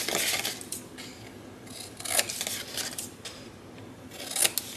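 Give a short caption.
Scissors snipping the corners off a scored sheet of paper.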